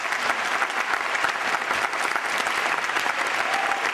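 An audience applauding, a dense steady clapping.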